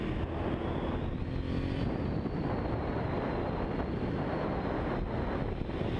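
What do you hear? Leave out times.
Motorcycle engine heard from on board the bike, its revs rising and falling over and over as it is ridden hard through a series of curves, under a steady rush of wind and road noise.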